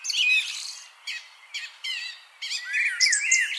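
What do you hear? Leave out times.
Many small birds chirping together in a dense, overlapping chorus of quick, high calls that never lets up.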